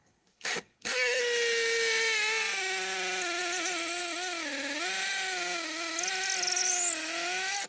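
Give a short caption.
WORX WU369 cordless brushless hammer drill in hammer mode, drilling a 10 mm masonry bit into concrete.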